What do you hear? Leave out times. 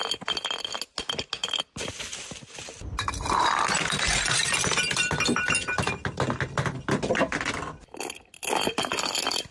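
Glass bottles and jars tumbling down stone steps and shattering: repeated clinks, knocks and crashes of breaking glass with scattering shards. Several separate breaks come one after another, with short pauses between them.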